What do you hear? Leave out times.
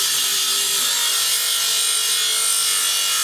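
Table saw blade cutting through plywood on a crosscut sled.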